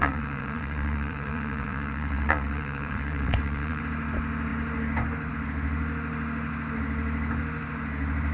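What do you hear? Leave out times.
A timber forwarder's diesel engine running steadily while it handles logs.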